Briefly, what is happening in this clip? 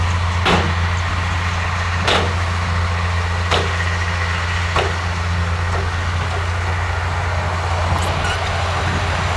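Diesel engines of a Shantui bulldozer and a dump truck running with a steady low drone.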